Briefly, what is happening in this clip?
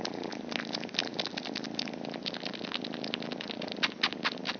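Kitten purring steadily right at the microphone, with a fast run of wet smacking clicks as it suckles on the shirt fabric as if nursing.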